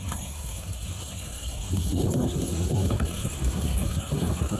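Bicycle being ridden on a tarmac road: tyre and road noise with a sharp knock from the bike about three seconds in.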